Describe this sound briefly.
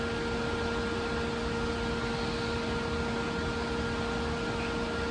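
Steady hum inside a Siemens LRV4 light-rail car standing still: its ventilation and electrical equipment run with a constant low drone and a few steady tones.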